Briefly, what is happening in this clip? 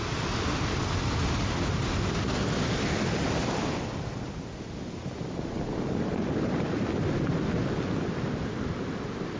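Ocean surf: waves breaking and washing in an unbroken rush that rises and falls. Three bigger waves swell and break.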